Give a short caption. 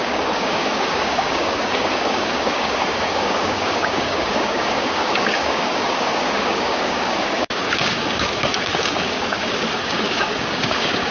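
Shallow stream running over rocks, a steady rushing wash of water.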